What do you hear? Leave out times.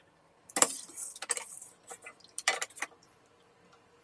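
Metal skimmer and wire spider clinking and scraping against a stainless stockpot and an aluminium sheet pan as wet bones and vegetables are lifted out of the stock and dropped onto the pan, with liquid dripping and splashing. Scattered knocks and clinks throughout.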